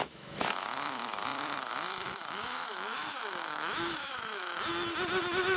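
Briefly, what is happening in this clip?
A .18 single-cylinder two-stroke nitro glow engine for an RC car, running.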